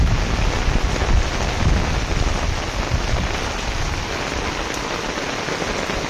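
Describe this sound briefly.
Heavy rain pouring down steadily in a dense, even hiss of drops.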